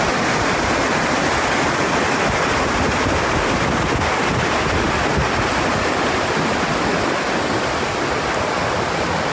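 Shallow mountain stream rushing steadily over boulders and gravel, a dense unbroken rush of water. Wind buffets the microphone with low rumbles, mostly in the first half. The rush grows slightly fainter in the last few seconds.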